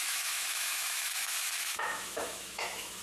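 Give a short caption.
Mushrooms and green vegetables frying in olive oil in a pan.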